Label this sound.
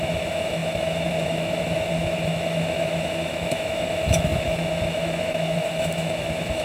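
scissors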